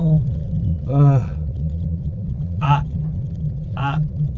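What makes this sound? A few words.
gondola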